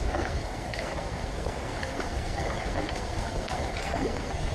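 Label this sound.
fish splashing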